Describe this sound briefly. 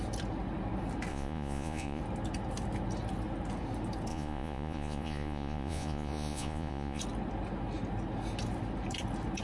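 Chewing, with a fork scraping and clicking now and then in a plastic KFC bowl of mashed potatoes, over a steady low hum inside the car.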